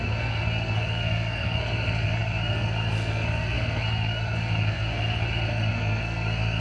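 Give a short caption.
Sand rail engine idling steadily.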